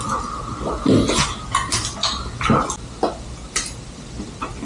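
Eating sounds: a fork clicking and tapping on a plate and against the teeth, with chewing, in scattered irregular clicks, the loudest about a second in.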